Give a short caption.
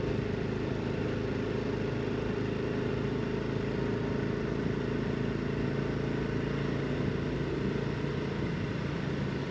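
Honda Super Cub 110 Pro's single-cylinder four-stroke engine running at a steady pace while riding, over a steady rushing noise.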